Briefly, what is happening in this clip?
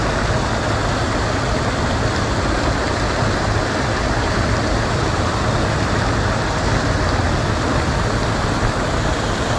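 Steady rush of churning pond water with a faint low motor hum: pond aerators running.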